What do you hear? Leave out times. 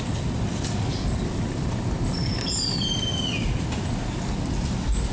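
Forest ambience over a low steady hiss.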